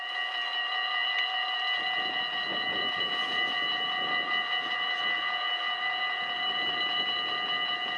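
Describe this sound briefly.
NS Bombardier SLT electric multiple unit crossing a steel swing bridge.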